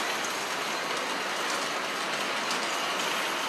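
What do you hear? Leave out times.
Large-scale model trains running on their track.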